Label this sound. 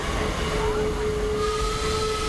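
steam whistle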